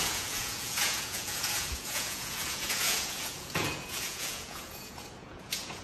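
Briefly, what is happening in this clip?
Rustling and crinkling of an instant-noodle packet being handled and torn open over a bowl.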